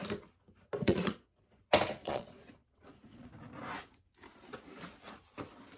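Packaging rustling and tearing as a delivery package is opened by hand, with sharper, louder bursts about a half and one and a half seconds in.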